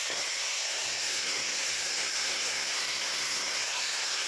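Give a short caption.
Electric toothbrush running steadily with its head in the mouth, buzzing and scrubbing against the teeth.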